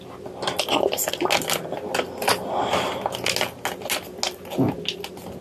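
Packaging crinkling and crackling as it is handled: a run of sharp crackles from about half a second in until about four and a half seconds in.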